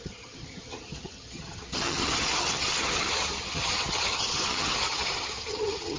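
Clear plastic packaging film rustling and crinkling as it is handled close by, starting abruptly about one and a half seconds in and going on, uneven, to the end.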